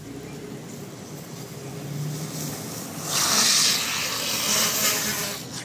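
Longboard wheels rolling fast on asphalt, a steady low rumble. About three seconds in, a loud rushing hiss rises and lasts about two seconds before dropping away.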